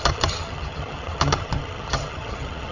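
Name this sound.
computer keyboard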